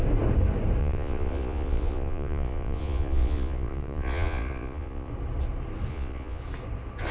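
Seibu 2000 series electric train heard from inside the car: a low rumble of running gear on the track that slowly fades. There are two short hisses, about halfway through and near the end.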